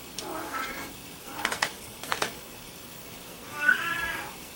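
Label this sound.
cat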